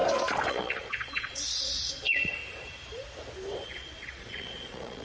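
A die-cast toy monster truck clattering and rattling down a plastic slide in a short loud burst at the start. Birds then chirp in the background, with a falling whistle about two seconds in and a thin high note that holds on.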